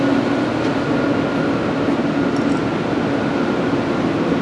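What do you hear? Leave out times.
Steady air-handling hum of room ventilation, an even whoosh with faint steady tones held in it.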